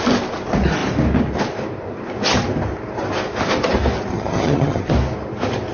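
Cardboard box being handled on a table: flaps opened and the box turned over and shifted. It gives a few scattered soft knocks and scrapes.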